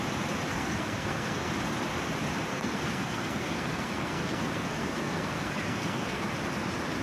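Steady rush of a fast-flowing river current, an even wash of water noise.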